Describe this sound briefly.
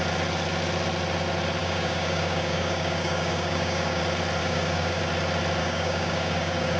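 Farm tractor engine running under load while pulling a disc tillage implement through the field, a steady engine note that holds one pitch throughout.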